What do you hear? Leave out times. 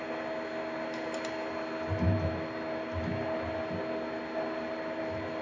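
Steady electrical mains hum, with scattered soft keystrokes and a few light clicks from typing on a computer keyboard.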